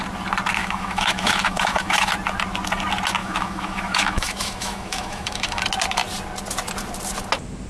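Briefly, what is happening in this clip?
Thin plastic cup and its attached wires being handled: irregular clicks, taps and crinkling of plastic, over a steady low hum.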